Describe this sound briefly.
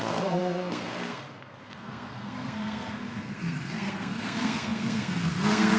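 Rally car engines at full throttle going by one after another, their pitch swinging up and down repeatedly.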